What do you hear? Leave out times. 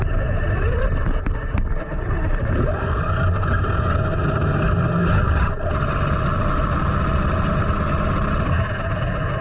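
Tekno RC monster truck's electric motor and drivetrain, picked up by a camera mounted on its body.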